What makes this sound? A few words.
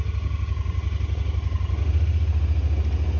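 UTV engine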